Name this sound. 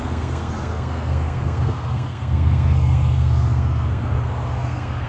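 vehicle engine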